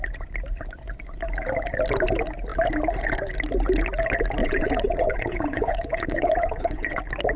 Handmade "stick" contact microphone on the wooden remains of abandoned watermill
Utenos rajono savivaldybė, Utenos apskritis, Lietuva, 5 July 2022, 15:05